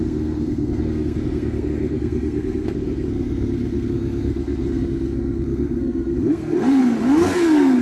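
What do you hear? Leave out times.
Kawasaki GPZ 550's inline-four engine idling steadily.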